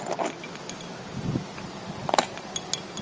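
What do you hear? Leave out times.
A handful of sharp clicks and light scrapes at uneven intervals: small broken pieces of an iPad charger's plastic plug clicking and scraping on asphalt.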